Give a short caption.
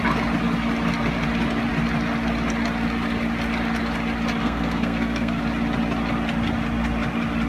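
HO-scale model train running on its track: the small brass 0-4-0 locomotive's electric motor humming steadily while the wheels rattle with light clicks, slowly fading as the train moves away.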